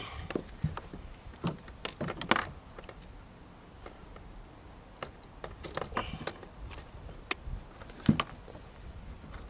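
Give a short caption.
Fishing gear being handled and untangled in a kayak: scattered clicks, rattles and knocks.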